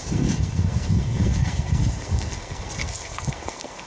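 Two Cane Corso dogs galloping through snow, their paws thudding in a quick, uneven rhythm that fades about two and a half seconds in.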